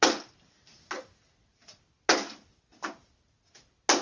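Plastic water bottle being flipped onto a wooden dresser top again and again: a sharp knock about every two seconds as it lands, with lighter knocks and clatters between.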